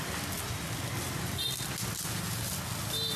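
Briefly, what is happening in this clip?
Steady low rumble of street traffic.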